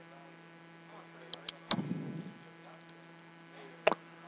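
A few sharp clicks of small repair tools against an opened iPhone 6s and its parts: three in quick succession about two seconds in, the last the loudest, and one more near the end, over a steady mains hum.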